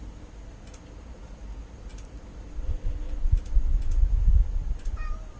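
Low rumbling thumps of handling noise through the middle, a few light sharp clicks, and a single short pitched call near the end.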